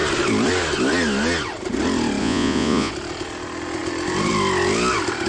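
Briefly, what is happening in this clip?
Suzuki RM250 two-stroke single-cylinder dirt bike engine, heard on board, revving up and down again and again as the throttle is worked over a muddy trail.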